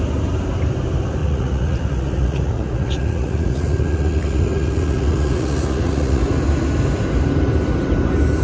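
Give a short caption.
Sydney Trains electric suburban train running, heard from inside the carriage: a steady rumble of wheels on track.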